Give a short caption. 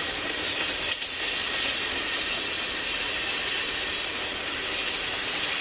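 Freight train tank cars rolling past on steel wheels, a steady rumble with wheel clatter over the rail joints.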